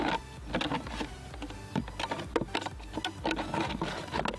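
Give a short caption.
Utility knife cutting around a thin plastic PET bottle: irregular sharp clicks and crackles of the plastic, with short scraping sounds as the blade is drawn through.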